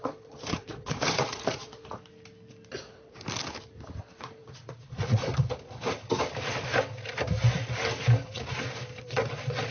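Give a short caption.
Granular laundry powder being spread and worked by a rubber-gloved hand over the wash load, a gritty rustling and crinkling that comes in irregular bursts.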